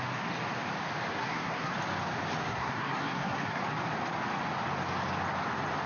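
Outdoor yard ambience: a steady background hiss with a faint low hum, and small high-pitched chirps repeating about two or three times a second.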